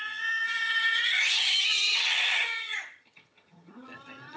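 Domestic cat yowling in distress while restrained for an injection: one long, loud drawn-out cry that turns harsh and rasping in the middle and falls away about two and a half seconds in, then another yowl starts near the end.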